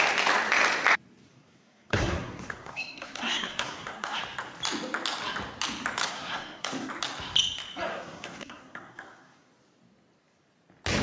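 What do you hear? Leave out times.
Table tennis rallies: the ball clicking sharply off the bats and the table in quick back-and-forth strokes, with voices in a large hall.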